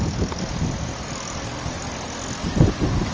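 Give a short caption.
Distant fireworks going off over the city: a few dull booms.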